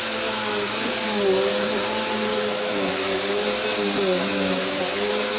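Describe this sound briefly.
Upright bagless vacuum cleaner running continuously as it is pushed over a rug: a steady motor whine, with the lower hum wavering slightly in pitch as the head moves.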